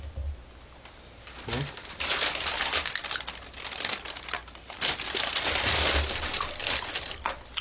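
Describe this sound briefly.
Close-up crinkling and crackling from fried chicken and its plastic packaging being handled and eaten.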